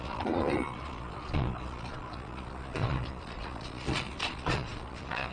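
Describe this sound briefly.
Hollow plastic slow-feeder treat balls being nosed and pawed by a dog, giving irregular knocks and clicks on the mat.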